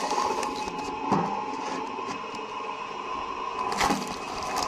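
Motor-driven cone (screw) log splitter running with a steady whine as a birch log is pressed onto the spinning threaded cone; the wood gives four sharp cracks as it splits apart.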